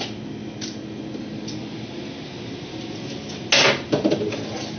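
Cardboard packaging handled on a wooden table: a few light taps, then one sharp knock a little past halfway, followed by a few softer knocks.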